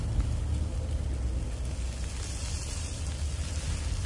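Sauce-basted ribs sizzling on a grill over hot coals, a steady crackling hiss as the basting sauce hits the heat, with a steady low rumble underneath.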